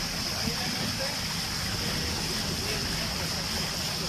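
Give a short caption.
Steady rushing noise of a small boat under way on open water, wind and water noise on the microphone.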